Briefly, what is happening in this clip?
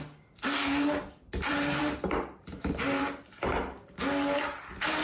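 Immersion hand blender run in short pulses, about eight bursts, each a steady motor whine that starts and cuts off sharply, as it works through thick curd cheese mixed with egg yolk and butter.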